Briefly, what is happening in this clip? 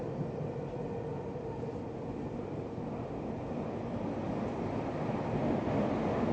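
Running sound inside a Tokyu 3000 series electric train.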